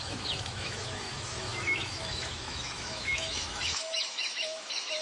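Wild birds chirping and calling over a steady low rumble and hiss, which cuts off suddenly about three and a half seconds in. After that, short low notes repeat about twice a second.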